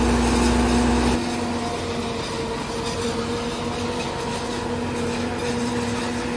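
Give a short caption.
New Holland tractor and its tractor-mounted forage harvester running steadily while chopping standing corn for silage and blowing it into a trailer: a continuous mechanical drone with a steady hum.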